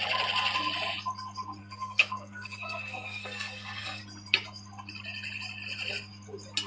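Woodworking machine at work on wood: a steady motor hum under stretches of tool-on-wood scraping that start and stop, with three sharp clicks spaced about two seconds apart.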